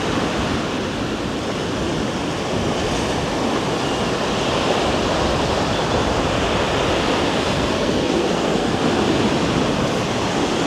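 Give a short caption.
Ocean surf washing onto a sandy beach, a steady rushing noise that grows slightly louder over the stretch, with wind buffeting the microphone.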